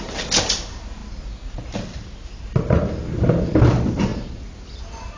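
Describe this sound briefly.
Knocks and scrapes from dry feed being scooped out of a plastic tub with a small bowl and poured.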